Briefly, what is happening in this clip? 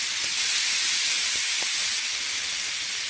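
Airbus A380 cabin noise during approach and landing, sped up tenfold into a steady high hiss.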